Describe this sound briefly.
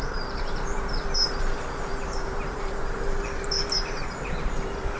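Birds chirping in the early morning, short high calls scattered throughout, over a loud steady rush of outdoor background noise with a faint low hum.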